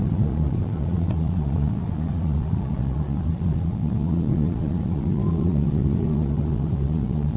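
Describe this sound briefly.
Steady low rumble of a motor vehicle engine running, its pitch drifting a little.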